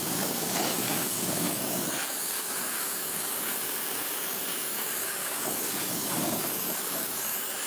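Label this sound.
blade quench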